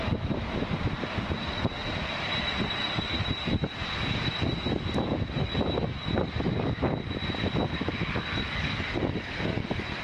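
Boeing 787-8's twin jet engines at takeoff thrust as the airliner accelerates down the runway and lifts off: a steady high whine over a broad rush of engine noise. Strong wind buffets the microphone throughout.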